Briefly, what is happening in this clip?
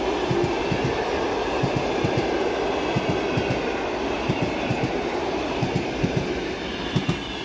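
Passenger train hauled by a TEP70BS diesel-electric locomotive approaching and passing at speed.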